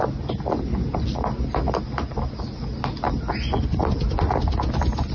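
Angora rabbit crunching a hard treat: faint, irregular crisp clicks, a few a second.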